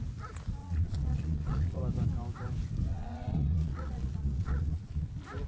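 Goats bleating, with one long quavering bleat about three seconds in, over a low rumble.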